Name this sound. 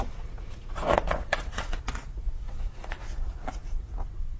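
book page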